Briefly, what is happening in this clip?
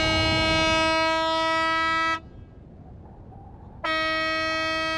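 A vehicle horn sounding two long, steady blasts.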